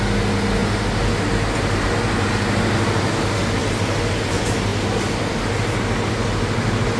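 Steady low machine hum of supermarket refrigeration and ventilation, with a few steady low tones under an even wash of noise.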